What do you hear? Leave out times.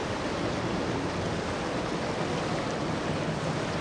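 Motorboats passing on a river.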